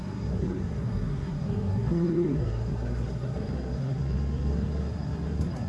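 Rolls-Royce AE 3007 turbofan of an Embraer 135 starting up, heard from inside the cabin: a low rumble under a whine that rises slowly in pitch as the engine spools up.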